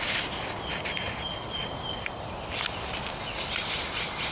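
A sheet of paper being folded and creased by hand on a wooden board: a few short, sharp crinkles and taps, the loudest about three and four seconds in. A thin, steady high note holds for about a second and a half near the start.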